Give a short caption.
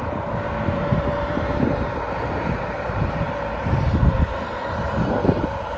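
Turbocharged diesel tractor engine running under load while pulling a disc harrow through wet soil, with an uneven low rumble and wind buffeting the microphone.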